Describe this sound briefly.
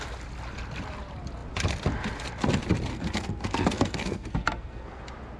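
Water splashing and sloshing as a hooked sheepshead is scooped up in a landing net beside a kayak.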